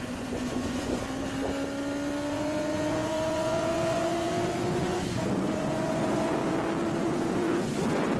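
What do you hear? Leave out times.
Kawasaki ZX-9R inline-four sportbike engine running hard on track, heard from on board over a steady rush of wind.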